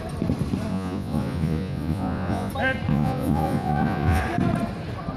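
Foam-padded LARP weapons striking shields and bodies in a mock melee: a scattering of irregular knocks, the loudest about four and a half seconds in, under distant shouting voices.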